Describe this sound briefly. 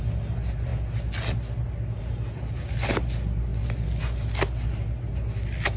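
Dry sponge being torn apart by hand.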